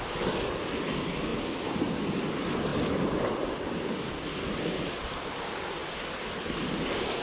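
Ocean surf washing onto the beach, swelling and easing, with wind noise on the microphone.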